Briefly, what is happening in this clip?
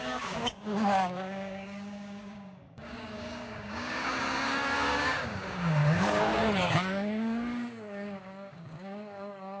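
Rally cars running hard through a special stage, one after another: engines revving up and dropping back through gear changes as they brake and accelerate, with a few sharp cracks from the exhaust.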